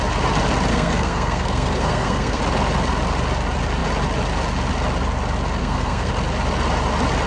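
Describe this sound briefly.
Heavy rain falling steadily against a window, a continuous even hiss with a low rumble underneath and no thunderclaps.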